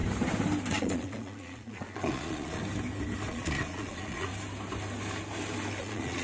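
A few knocks and scrapes from a hollow wooden log nest box being handled, the sharpest near the start, over a steady low hum. Low pitched sounds come and go in the background.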